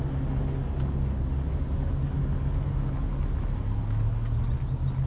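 Volkswagen Jetta driving slowly, its engine giving a steady low hum over road rumble, the hum dipping slightly in pitch a little after the middle.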